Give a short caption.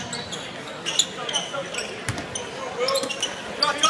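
Basketball game in a gym.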